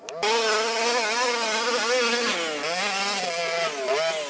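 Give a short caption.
HPI Baja 5T's 26 cc two-stroke gasoline engine with a Jet-Pro tuned pipe, revving up and down in repeated bursts as the RC truck is driven hard.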